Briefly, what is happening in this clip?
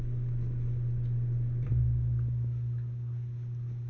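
Litex Vortex 30-inch six-blade hugger ceiling fan running, its motor giving a steady low hum.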